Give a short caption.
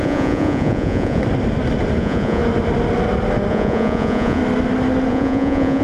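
Onboard sound of a Legend race car's motorcycle-derived engine under way on an oval.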